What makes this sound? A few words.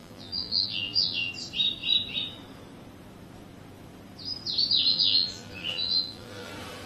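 songbird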